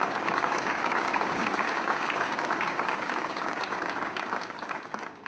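Theatre audience applauding as the band's final held chord cuts off at the start; the clapping thins out and fades near the end.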